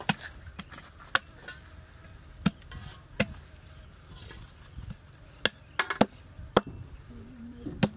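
Meat cleaver chopping into a goat leg on a wooden stump block: about ten sharp chops at uneven intervals, several in quick succession around six seconds in.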